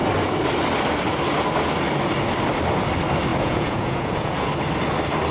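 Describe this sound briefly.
London Underground D78 stock train arriving out of the tunnel.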